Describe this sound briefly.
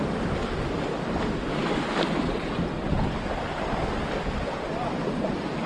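Wind buffeting the microphone over the wash of sea waves splashing against concrete tetrapods.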